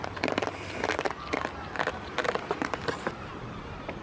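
A quick, irregular run of close clicks and knocks, about a dozen in three seconds, that stops near the end. It comes from a goat mouthing and bumping right at the camera.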